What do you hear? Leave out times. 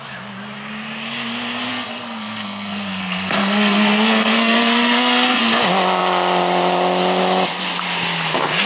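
Mitsubishi Lancer Evo IX's turbocharged four-cylinder engine running hard as the car approaches and passes close.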